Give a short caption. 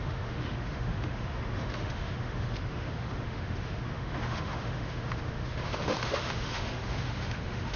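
Steady rush of water and wind around a small fishing boat drifting in the tailwater current below a dam, over a low steady hum.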